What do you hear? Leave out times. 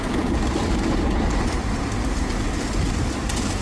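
A large flock of feral pigeons cooing together.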